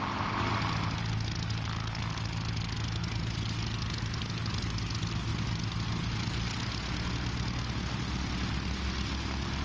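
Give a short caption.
Light-aircraft piston engines and propellers running at low power on the ground, idling and taxiing.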